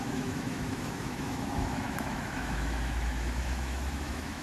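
A motor vehicle going past: a low rumble that swells in the middle and fades again, with a single sharp click a little after two seconds in.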